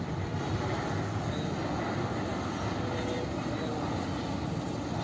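Jet engine noise from a Boeing 737 MAX airliner on final approach, landing gear down, its turbofans at approach power, heard as a steady, even sound.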